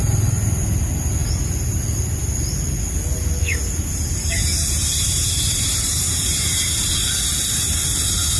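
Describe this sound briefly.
Insects droning steadily in a high, even chorus.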